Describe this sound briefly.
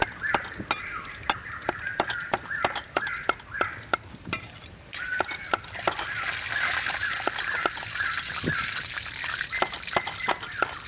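Heavy cleaver chopping and mincing meat on a thick wooden chopping block.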